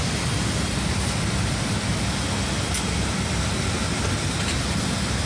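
Steady rushing cabin noise inside a Boeing 777 airliner, with a light click about two and a half seconds in.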